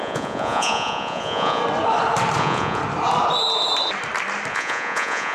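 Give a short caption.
Indoor volleyball game.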